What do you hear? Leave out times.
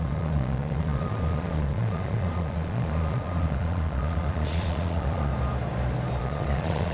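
Large crawler crane's diesel engine running under load.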